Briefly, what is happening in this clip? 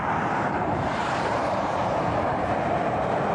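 Jet airliner passing close by.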